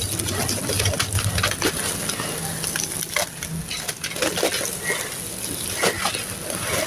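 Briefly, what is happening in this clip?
Dry, crumbly sand-cement lumps crushed and broken apart by hand: irregular gritty crunching and crackling with a few sharper cracks, and loose grit pattering down.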